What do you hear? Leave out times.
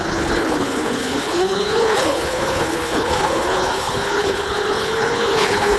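Racer quadcopter's electric motors and propellers whining loudly, heard from its onboard camera.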